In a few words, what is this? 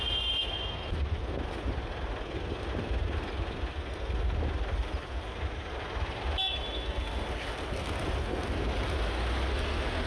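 traffic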